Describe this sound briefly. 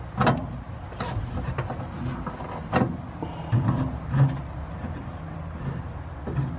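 Small metal clicks and knocks of hand work on a pickup's steel bed: bolts being taken out and rivet nuts being set with a red-handled hand rivet-nut tool. Sharp clicks come irregularly over a steady low background rumble.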